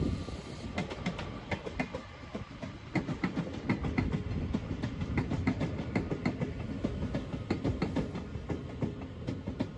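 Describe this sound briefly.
Euskotren Serie 900 electric multiple unit passing.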